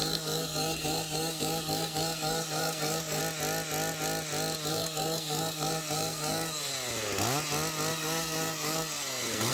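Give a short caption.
Stihl FS85 brush cutter's small two-stroke engine running at a steady fast idle, set a little high.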